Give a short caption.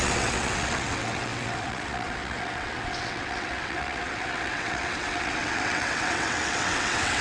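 Train running past a Japanese level crossing.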